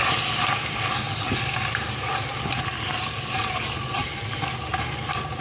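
Raw chicken strips frying in oil and garlic in a pan, sizzling gently as they are stirred with a spatula, with a few sharp clicks of the spatula against the pan, the loudest near the end.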